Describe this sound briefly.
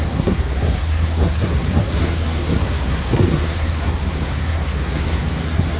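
Motorboat under way at speed: a steady low engine drone under heavy wind buffeting on the microphone and rushing water.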